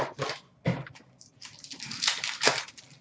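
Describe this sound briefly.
Trading card pack wrapper being torn open and the cards handled.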